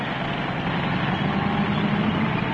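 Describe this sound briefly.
Heavy engines running with a rough, steady noise, their pitch sliding up and down several times.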